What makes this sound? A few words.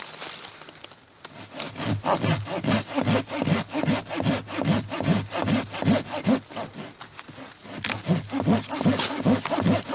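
hand saw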